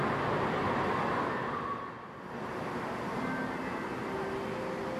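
Steady noisy din of an indoor water park: rushing water and a hubbub of many people. It dips briefly about two seconds in, then continues as waves washing and breaking through a shallow wave pool, with faint distant voices.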